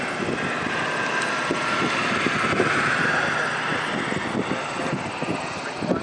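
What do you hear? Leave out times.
Horse trotting on sand footing, its hoofbeats coming as repeated soft thuds.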